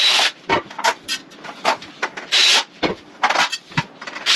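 Cordless drill running in three short bursts as it backs screws out of a metal light fixture's mounting plate, with sharp clicks and clinks of the metal parts between the bursts.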